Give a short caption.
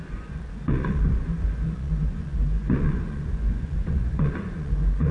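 New Year fireworks exploding.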